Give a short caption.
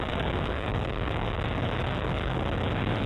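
Kawasaki Brute Force 750 ATV's V-twin engine with a Muzzy aftermarket exhaust, running loud under way and rising and falling with the throttle over rough ground.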